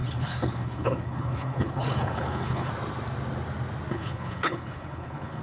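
Several sharp metallic clicks as parts are handled at a truck's wheel hub, over a steady low engine hum.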